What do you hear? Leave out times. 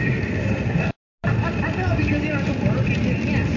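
Car cabin noise at highway speed on a wet road: a steady low rumble of tyres and engine, with muffled radio talk underneath.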